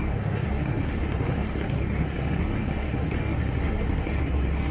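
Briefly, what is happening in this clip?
John Deere X758 garden tractor's diesel engine running steadily while its new hydraulic grapple is tried out.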